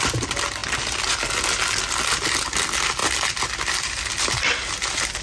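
Thin black plastic bag and clear plastic wrap crinkling and rustling as they are pulled open by hand, with many small sharp crackles.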